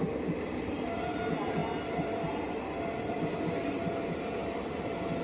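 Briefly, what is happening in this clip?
Passenger coaches of an Indian Railways express train running past close by, a continuous rumble of wheels on rail.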